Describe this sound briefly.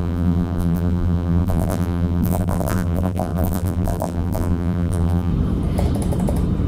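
Typing on a keyboard: quick runs of keystrokes in irregular bursts with short pauses between them, over a steady low background rumble.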